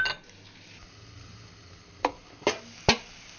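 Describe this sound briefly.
A metal pestle pounding garlic cloves and a green chilli in a metal mortar, several sharp ringing strikes.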